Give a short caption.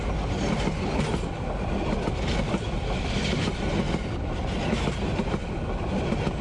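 Metre-gauge GT18LA-2 diesel-electric locomotive and its passenger coaches passing directly over the camera between the rails.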